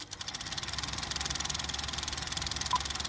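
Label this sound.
film projector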